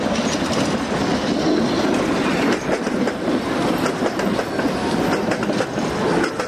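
Tatra KT8D5 articulated tram passing close by, its wheels rumbling and clattering over the rails. There are many sharp clicks from the wheels over the track, thickest as the tram's body goes past.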